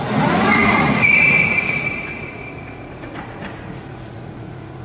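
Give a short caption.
Rear tires of an electric-converted 1999 Mazda Miata spinning on smooth shop concrete.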